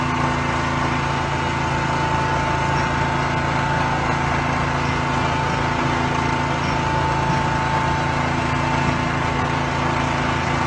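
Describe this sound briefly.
A small engine or motor running steadily at an even pitch, with no change in speed.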